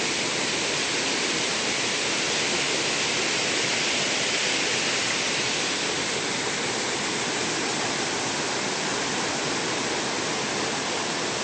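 Steady rushing of a river tumbling over rocky rapids and small waterfalls.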